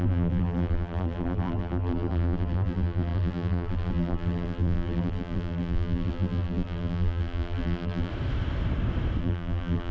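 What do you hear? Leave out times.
Honda Super Cub C125's single-cylinder engine and exhaust running steadily under way, mixed with heavy wind buffeting on the camera microphone.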